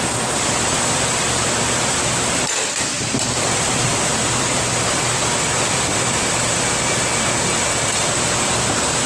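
Cardboard 4-bottle wine shipping carton released from a box drop tester hits the floor mat about two and a half seconds in with a sharp thud, followed by two smaller knocks as it bounces and settles. A steady hiss with a thin high whine runs underneath.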